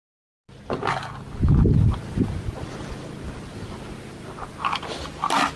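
Silence for under a second, then handling noises: a few sharp clicks and a low thump about one and a half seconds in, with two more clicks near the end, over a faint steady hum.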